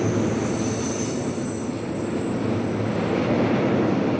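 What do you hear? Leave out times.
Loaded freight tank wagons rolling past, their steel wheels rumbling on the rails.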